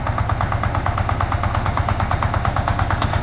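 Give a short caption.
Two-wheel power tiller's single-cylinder diesel engine running steadily, with a fast, even chug.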